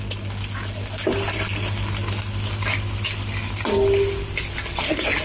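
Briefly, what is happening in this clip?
Metal ladle scraping and clinking against a steel wok as chopped onions, garlic and sausage are stirred, over a faint sizzle.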